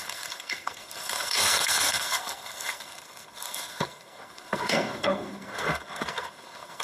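Scattered metallic clicks and knocks from working a hydraulic jack and wooden blocks under a tractor's axle, with a scraping rush about one and a half seconds in and a sharp knock about four and a half seconds in.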